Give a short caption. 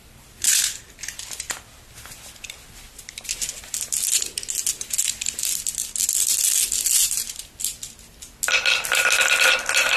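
Marbles clicking and rattling along a wavy wooden Haba slope track and rolling down a ribbed plastic pop tube into a toy dump truck.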